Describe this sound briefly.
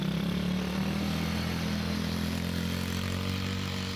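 Small 125cc ATV engine running steadily as the quad is ridden across grass.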